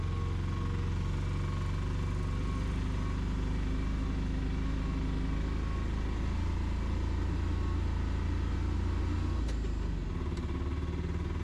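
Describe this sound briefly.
Three-wheeled auto rickshaw's engine running steadily while driving, heard from the passenger seat in the open cabin.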